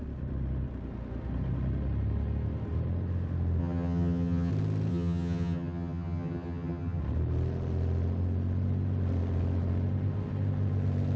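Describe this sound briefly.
Engine of a Soviet-era military vehicle running.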